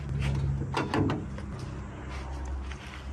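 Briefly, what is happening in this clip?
Porsche 944 hood being unlatched and lifted open.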